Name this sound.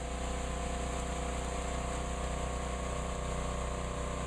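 rain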